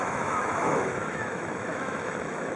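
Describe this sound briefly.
Geyser fountain's tall water jet running: a steady rush of spraying and falling water.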